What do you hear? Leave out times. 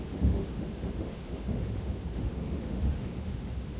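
Rain-and-thunder ambience.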